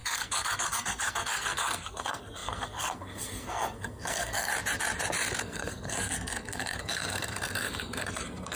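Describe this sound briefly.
Scissors cutting through a sheet of crayon-coloured paper: a steady run of irregular snips, with the paper rustling as it is handled.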